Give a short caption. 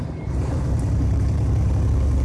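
Mack truck tractor's diesel engine heard from inside the cab, driving without a trailer and pulling through the gears of its nine-speed transmission.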